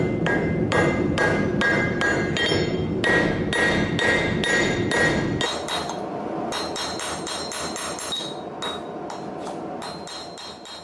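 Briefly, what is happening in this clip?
Hand hammer forging red-hot leaf-spring steel on an anvil.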